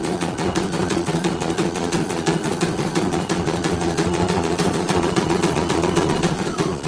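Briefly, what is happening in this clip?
CNY E900 embroidery machine stitching with a rapid, even needle rhythm.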